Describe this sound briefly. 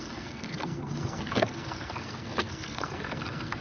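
A small open fishing boat at sea: a steady low motor hum under the wash of water and wind on the microphone, with a few sharp knocks as the trawl line is hauled over the gunwale.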